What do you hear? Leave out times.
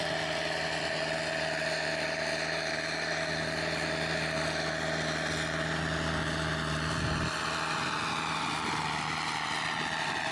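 Kubota M6040SU tractor's diesel engine running while the tractor pushes mud with its front blade through a flooded paddy.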